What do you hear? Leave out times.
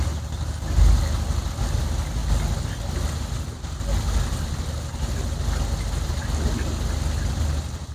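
Water spraying from a hose and splashing onto the housings of a wall-mounted FoxESS solar inverter and battery stack and the wall behind them, a steady hiss with a low rumble underneath.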